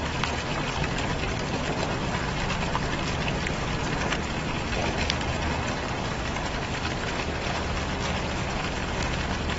Huangpu District, Shanghai - The sound of water
The sound of water, Traveling by boat on the river, Binaural recording, Zoom H6+ Soundman OKM II
Shanghai, China, 28 November 2013